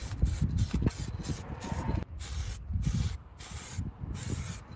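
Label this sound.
spray can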